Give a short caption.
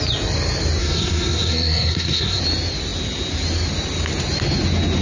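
Mini RC toy helicopter flying low: its small electric motors give a high whine that wavers in pitch as the throttle changes, over the steady whir of the rotor blades.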